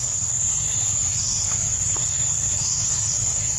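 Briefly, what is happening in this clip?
Forest insects droning on one steady high note.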